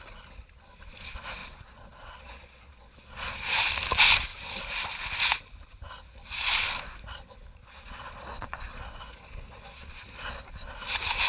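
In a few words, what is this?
kayak paddle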